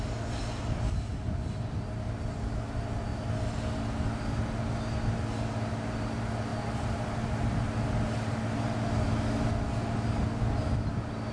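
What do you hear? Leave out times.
Narrow-gauge diesel cane-train locomotive running under load with a steady engine note, growing louder as it approaches and passes.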